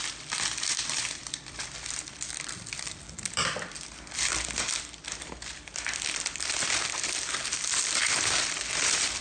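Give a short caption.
Black plastic parcel wrapping crinkling and rustling as it is pulled and torn open by hand, in irregular crackles throughout.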